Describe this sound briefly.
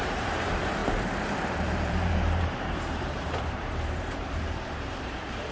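Steady city street noise from road traffic on the adjacent road.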